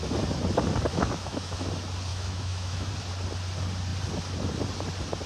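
Boat motor running with a steady low hum, under wind buffeting the microphone and the rush of water.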